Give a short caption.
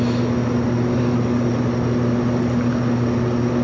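A steady low hum with a faint thin high whine above it, unchanging, with nothing else happening.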